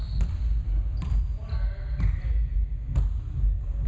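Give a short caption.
Basketball game on a hardwood court: a ball bouncing as it is dribbled, sharp sneaker squeaks and running footsteps, over a steady low rumble.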